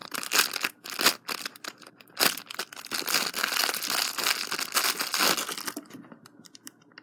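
Clear plastic packaging crinkling and crackling as it is pulled open by hand, with many sharp crackles; it thins to a few faint crackles about five and a half seconds in.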